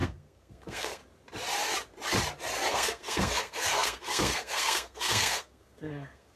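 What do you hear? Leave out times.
A 3-inch blade scraping across dry paint on a stretched canvas, about a dozen quick rasping strokes in a row.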